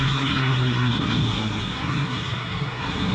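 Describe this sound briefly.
Mitsubishi truck's diesel engine running steadily under load as the truck reverses slowly.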